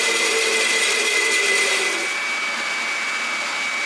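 Steady hum of a woodshop power tool motor running with nothing being cut. About two seconds in the hum changes and turns slightly quieter and duller.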